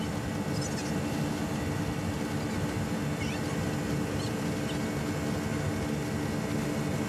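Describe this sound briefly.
Twin 250 hp Yamaha outboard engines of a wooden speedboat running under way: a loud, unbroken drone with a constant hum.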